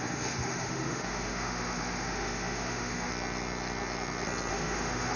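Cordless DINGLING hair clipper running with a steady electric hum while it cuts hair up the side of the head.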